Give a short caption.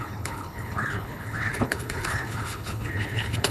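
Kitchen knife cutting through a block of homemade paneer, clicking and scraping against the steel plate beneath it, with a few sharper knocks from the blade on the metal.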